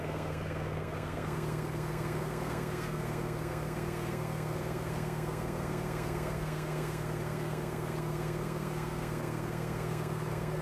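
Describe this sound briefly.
Lyman boat's inboard engine running steadily under way, a constant drone.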